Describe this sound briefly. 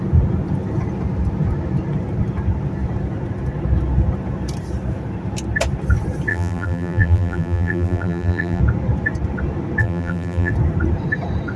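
Road and engine rumble inside a moving car's cabin.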